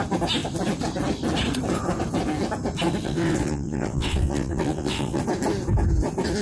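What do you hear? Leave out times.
A flock of American white ibises feeding, with a steady low chatter of calls and many small clicks of bills picking at feed on concrete. Three brief low thumps stand out.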